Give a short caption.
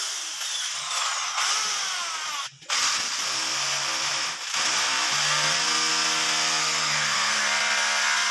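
Electric drill boring holes through a PVC door frame against a concrete wall. It runs in repeated bursts, its whine rising as it spins up and falling as it slows.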